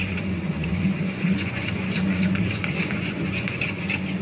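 Steel spoon stirring gram flour and water in a steel bowl, scraping and clinking against the bowl a few times, loudest near the end, over a steady low hum.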